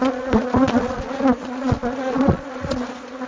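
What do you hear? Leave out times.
Many honeybees buzzing around an open hive: a steady, dense hum with its pitch wavering slightly as bees pass close. Scattered short knocks and bumps run through it.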